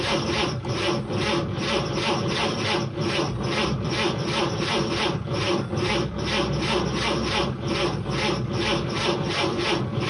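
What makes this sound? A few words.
car engine cranking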